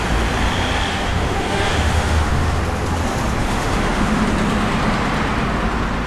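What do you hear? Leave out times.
Street traffic: a vehicle passing close by.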